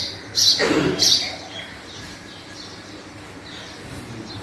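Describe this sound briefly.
House sparrow chirping.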